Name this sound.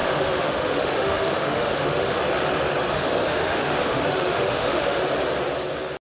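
motorcycle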